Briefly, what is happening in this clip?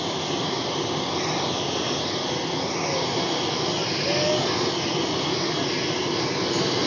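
Turboprop airliner engine running steadily on the apron: an even rushing whine that grows gradually louder.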